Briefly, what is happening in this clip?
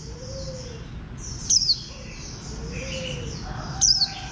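White-eye (vành khuyên) calling.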